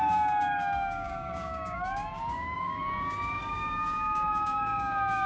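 Sirens of several fire trucks passing, in a slow wail that sweeps down, back up and down again, with two sirens sounding out of step with each other.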